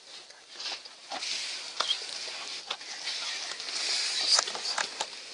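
A new panel air filter being handled and fitted into a car's plastic airbox: rustling with scattered light clicks and taps.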